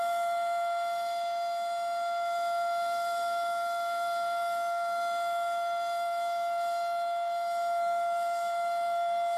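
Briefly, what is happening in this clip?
Federal Signal Model 7 outdoor warning siren sounding its steady alert signal during a test: one continuous tone held at an unchanging pitch.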